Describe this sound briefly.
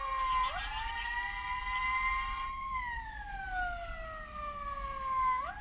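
Emergency vehicle siren wailing loudly: each cycle jumps up in pitch, holds briefly.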